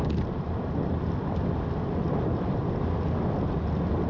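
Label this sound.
wind noise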